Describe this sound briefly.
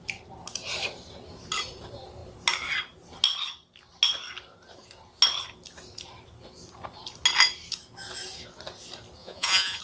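Metal spoon clinking and scraping against a ceramic bowl while eating, many small irregular clinks throughout, over a faint steady hum.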